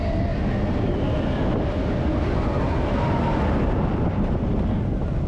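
Vekoma roller coaster train rolling along its steel track, a steady dense rumble of wheels on rails, with wind buffeting the microphone.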